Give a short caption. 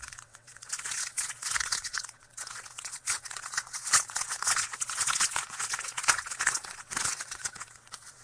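The wrapper of a pack of football trading cards being torn open and crinkled by hand.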